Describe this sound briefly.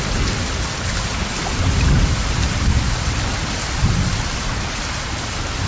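Heavy rain falling steadily.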